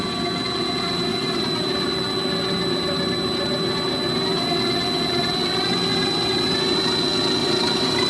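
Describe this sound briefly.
Moore G18 CNC jig grinder running.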